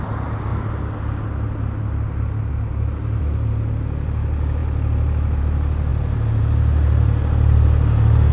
Soundscapes > Urban
Subject : A 4 channel recording in Rivesaltes at Pont Jacquet Date YMD : 2025 04 02 Location : Rivesaltes 66600 Pyrénées-Orientales, Occitanie, France. Hardware : Zoom H2N 4 channel mode (Beware, the channel 3/4 has the L/R from the recorders perspective even if facing "backwards") Weather : Grey Sky, Little to no wind. Processing : Trimmed and Normalized in Audacity. Notes : Microphone was facing West.